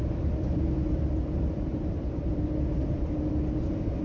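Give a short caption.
Inside a truck cab at highway speed: a steady engine and road drone with a constant hum.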